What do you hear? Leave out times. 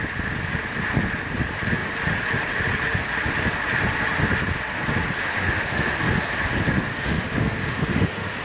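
Wind rushing and buffeting over the microphone of a camera riding on a track bike at about 28 mph, with a steady high-pitched hum running through it.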